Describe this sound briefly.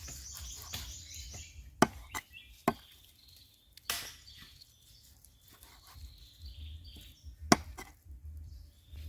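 A few sharp, widely spaced knocks of a knife chopping on a wooden board, over birdsong.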